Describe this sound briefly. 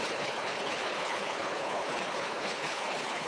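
Tank cars of a unit ethanol freight train rolling past, a loud steady rush of steel wheels on rail with repeated clicks.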